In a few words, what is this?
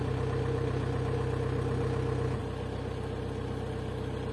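boat engine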